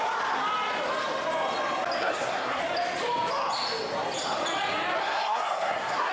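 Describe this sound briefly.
Basketball bouncing on a hardwood gym floor under constant crowd chatter and shouting that echoes in the hall.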